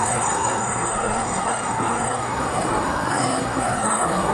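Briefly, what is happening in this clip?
Steady wash of city road traffic.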